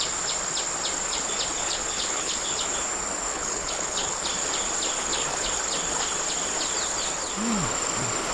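Forest insects droning steadily at a high pitch. Over the drone, a quick run of short chirps repeats about four times a second, pausing briefly about two and a half seconds in and stopping near the end.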